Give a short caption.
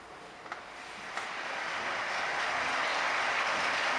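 Audience applause that swells steadily from faint to full.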